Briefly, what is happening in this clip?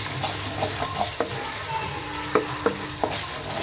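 Thick masala sizzling in a non-stick kadai as a spatula stirs and scrapes through it, with scattered light clicks of the spatula against the pan.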